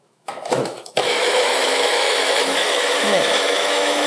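A small kitchen blender switches on suddenly about a second in and runs steadily. It is blending soaked Medjool dates with their cooking water into a purée.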